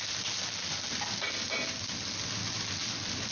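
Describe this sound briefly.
Dosa batter sizzling on a hot flat griddle.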